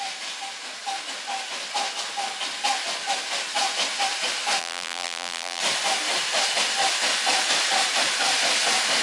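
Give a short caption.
A Hunslet 0-6-0 saddle tank steam locomotive approaches with its coaches, giving a regular beat of exhaust chuffs over hissing steam.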